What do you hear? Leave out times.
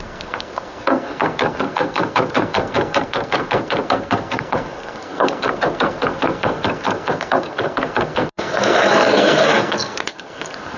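Kitchen knife on a cutting board while garlic is prepared: a few scattered knocks as cloves are crushed and peeled, a heavier thump.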